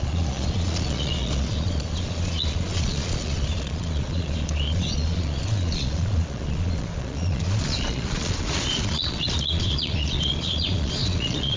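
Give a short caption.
Small birds chirping on and off.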